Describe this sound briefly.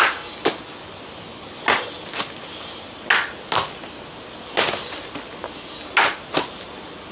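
Sword strikes in a quick series: six pairs of sharp cracks.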